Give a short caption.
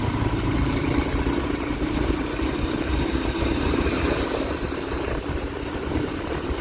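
Motorcycle engine running while riding, under a steady rush of wind and road noise.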